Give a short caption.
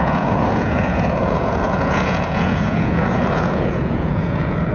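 Jet engine of a fighter-type aircraft flying past overhead.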